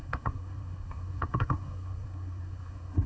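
Computer mouse clicking: a few short, sharp clicks, some in quick pairs, over a steady low electrical hum. Near the end come two louder low thumps about a third of a second apart.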